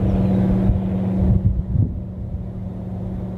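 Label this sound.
engine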